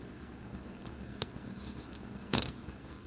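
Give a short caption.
Ginger kitten licking and nibbling at hands: faint, scattered wet mouth clicks and ticks.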